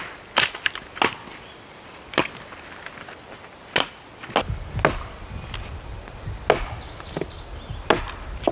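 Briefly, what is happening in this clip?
A hatchet chopping into a thin wooden pole.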